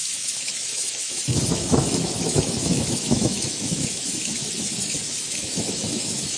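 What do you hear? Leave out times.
Steady rain falling.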